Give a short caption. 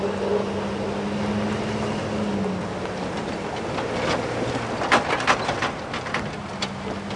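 Pickup truck towing an empty utility trailer across a railroad grade crossing: engine running.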